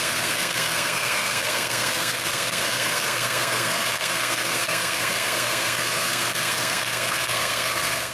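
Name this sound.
fountain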